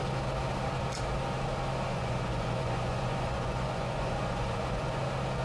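Low steady hum over faint hiss, with a single faint click a little over half a second in.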